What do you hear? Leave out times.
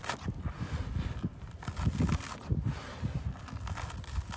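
Hands crushing and rubbing soft, dusty chunks of red dirt in a plastic basin: dense gritty crunching and crackling as the powder breaks up and sifts through the fingers.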